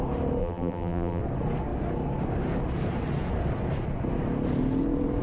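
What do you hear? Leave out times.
Beta RS 500 single-cylinder four-stroke dirt bike engine running under way on a trail, its revs rising and falling a few times with the throttle, over a steady low rumble.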